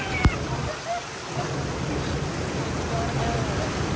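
Churning water rushing around a round river-rapids raft boat, a steady rush. There is one sharp knock about half a second in.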